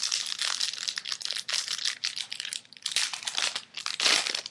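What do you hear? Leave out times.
Foil wrapper of a 2007 Bowman Chrome baseball card pack crinkling and tearing as the pack is opened.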